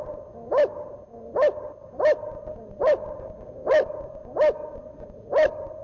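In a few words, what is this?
dog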